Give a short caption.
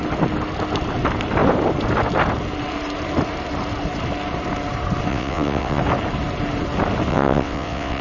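Wind buffeting the microphone and tyre rolling noise from an electric-converted bicycle riding at about 25 km/h.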